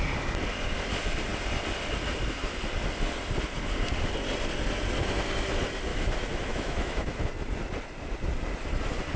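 Wind buffeting a helmet-mounted microphone while riding a motor scooter at about 45 km/h, with the scooter's engine and tyre noise as a steady low rumble beneath.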